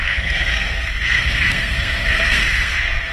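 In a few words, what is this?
skis on snow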